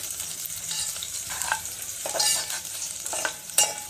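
Sliced onions frying in oil in a metal pot, with a steady sizzle, while a metal spoon stirs and scrapes them around the pot. A few of the strokes clink and ring against the metal, the loudest a little before the end.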